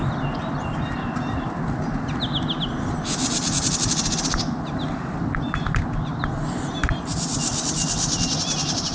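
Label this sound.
bird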